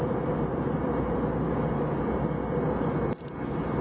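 Steady low noise with a brief drop about three and a half seconds in.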